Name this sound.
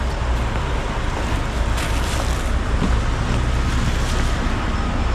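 traffic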